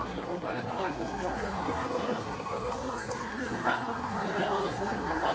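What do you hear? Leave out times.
Several people talking at once in a room: steady, overlapping conversation with no single voice standing out.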